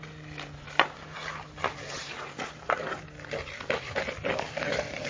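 Hockey sticks and a puck clicking and knocking on ice, with an irregular series of sharp taps, over a steady low hum that fades out about two-thirds of the way through.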